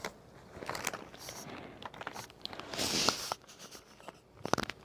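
Rustling and scattered clicks and light knocks of makeup items being handled and moved aside, with a louder rustle about three seconds in.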